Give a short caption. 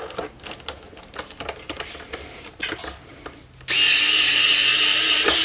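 Small clicks and rattles of parts and tools being handled while relays are pulled from a motorcycle's fuse and relay box.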